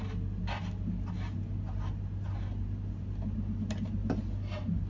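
Irregular small metallic clicks and scrapes of a hand tool working a bolt under a folding desk's frame, over a steady low hum.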